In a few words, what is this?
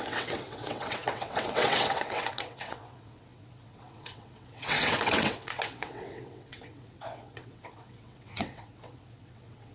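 packaging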